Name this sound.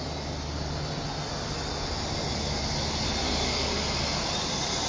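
quadcopter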